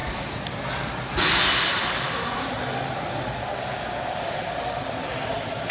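Gym background noise: a steady low rumble with faint distant talk, and a sudden rustling hiss about one and a half seconds in that fades within half a second.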